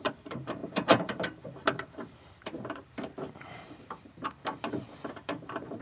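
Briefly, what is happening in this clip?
Ratchet wrench clicking in short runs while turning the 13 mm nut and bolt on a pickup's hood hinge, with a few louder metal knocks.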